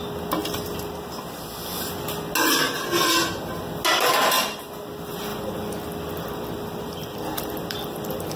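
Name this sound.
ladle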